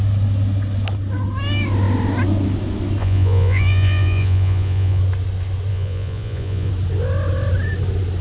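Tortoiseshell cat meowing several times in long, drawn-out calls that bend in pitch; the last one, near the end, is shorter and lower.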